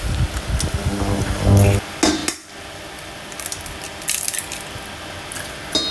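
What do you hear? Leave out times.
Kitchen handling sounds of onion rings being laid in a nonstick frying pan and eggs being tapped, cracked and dropped into it.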